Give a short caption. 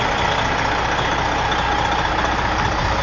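Dump truck's Detroit Diesel Series 60 inline-six diesel running steadily at idle.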